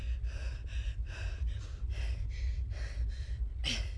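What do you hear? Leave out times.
Wind buffeting the microphone of a camera riding along on a bicycle.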